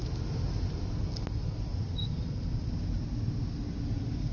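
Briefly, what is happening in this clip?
Car driving on a highway, heard from inside the cabin: a steady low rumble of road and engine noise.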